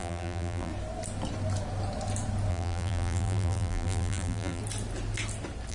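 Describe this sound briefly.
Close-up wet chewing and mouth clicks of a person eating soft khichdi with her fingers, with soft squelches of the hand mixing the rice and lentils.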